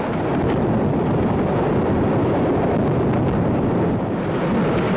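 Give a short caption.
Steam train running, heard from an open carriage window: loud, steady rumble and clatter of the wheels on the track.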